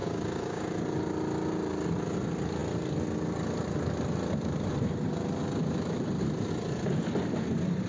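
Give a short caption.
Engine of a homemade tractor running loud and steady while the tractor is driven.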